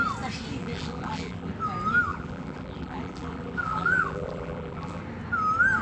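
A dog, likely one of the puppies, whining four times, about two seconds apart. Each whine is a short, high note that rises and then drops sharply.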